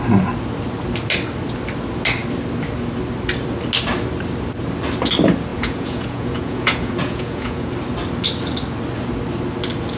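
Sharp cracks and clicks of king crab legs and mussel shells being broken open and picked apart by hand. The snaps come one at a time at irregular gaps of a second or more.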